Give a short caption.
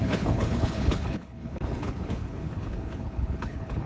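Passenger train of PT Inka-built coaches rolling past at speed, its wheels clattering on the rails in a continuous rumble.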